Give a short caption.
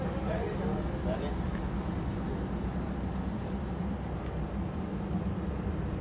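Workshop background: a steady low machine hum with indistinct voices.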